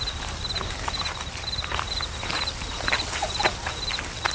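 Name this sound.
animal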